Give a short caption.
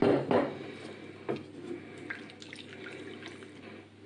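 Wooden spatula knocking and scraping against a metal saucepan while milk is mixed into a roux.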